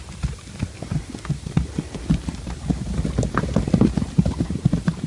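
Hoofbeats of horses cantering and galloping over dry dirt ground: a quick, uneven run of dull thuds, loudest about three and a half seconds in.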